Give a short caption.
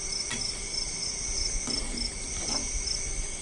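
Crickets chirping steadily in the background, with a few sharp clinks of a metal ladle against an aluminium cooking pot as it stirs.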